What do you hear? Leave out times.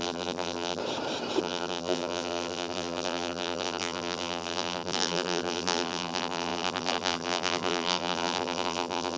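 A G-scale model goods train rolls past, its wagon wheels clattering and clicking steadily over the track.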